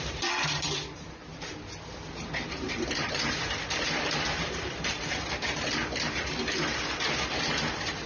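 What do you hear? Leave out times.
Coins clinking and rattling in a coin-pusher arcade machine as coins are fed into the slots and drop onto the moving coin shelves.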